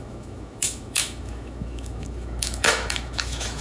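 Sharp plastic clicks and snaps as the protective plastic film is pulled off a new Apple Pencil stylus: two single clicks about a second in, then a quick cluster of them near the end.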